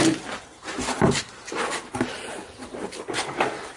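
Plastic basins knocking and clunking as they are taken down from a wooden rack. There is one loud, sharp knock about a second in and lighter knocks later.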